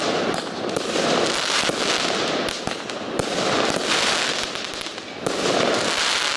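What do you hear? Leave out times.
Aerial fireworks display: a dense run of shell bursts with bangs and crackling.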